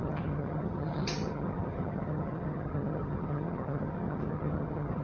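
Room tone with a steady low hum, and one small click about a second in.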